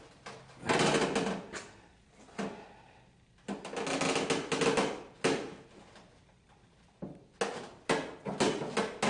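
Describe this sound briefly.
Hand tools at work on a seized body mount bolt under a car: clusters of sharp metallic clicks and knocks at an irregular pace.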